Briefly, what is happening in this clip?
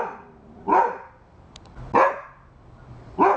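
A Rhodesian Ridgeback barking repeatedly: about nine barks at an uneven pace, several coming in quick pairs.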